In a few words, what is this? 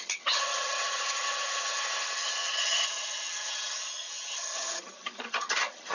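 table saw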